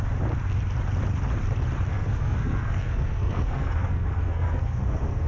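Wind buffeting a motorcycle-mounted camera's microphone while riding, a steady low rumble with rushing noise over it.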